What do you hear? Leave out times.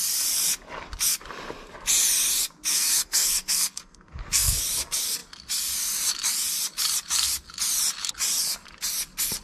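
Aerosol spray paint can hissing in short puffs and longer sprays, stopping and starting many times.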